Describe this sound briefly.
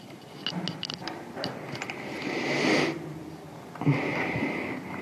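A person breathing in audibly through the nose: faint small clicks.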